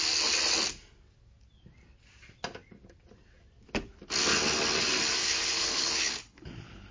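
A handheld power tool runs in two bursts of about two seconds each, with a steady whir, spinning out the bolts that hold the car's underbody panels. A few short clicks come between the bursts.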